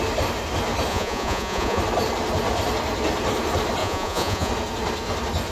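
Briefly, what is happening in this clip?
Passenger train running on the track beside the road, its wheels clattering with irregular clacks over a steady rumble. It is heard from inside a moving truck's cab, with the truck's own running underneath.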